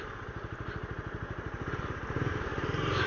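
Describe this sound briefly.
Honda CB300R's single-cylinder engine running faintly at low revs, its firing pulses even, while the bike is taken slowly through a tight U-turn.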